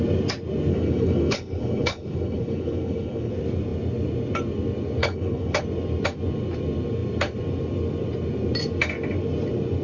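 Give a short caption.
Hand hammer striking glowing wrought iron on an anvil.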